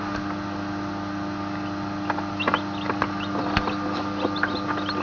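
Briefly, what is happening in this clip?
Egg incubator humming steadily.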